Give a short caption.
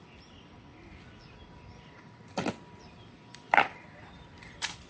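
Honor guard drill: sharp knocks and clicks of rifles and boots at irregular intervals.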